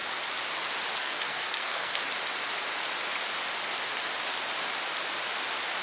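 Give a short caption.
Steady summer rain falling on a wet surface: an even hiss with a fine ticking of individual drops striking.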